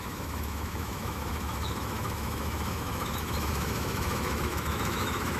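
2001 Swaraj 8100 combine harvester running steadily while cutting wheat: a constant engine hum under a broad rush of machinery noise, growing louder from about halfway as the machine comes closer.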